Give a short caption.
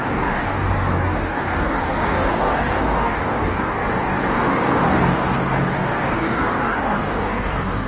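City street traffic: cars driving past one after another, each pass swelling and fading.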